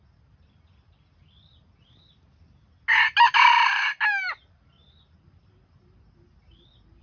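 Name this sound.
rooster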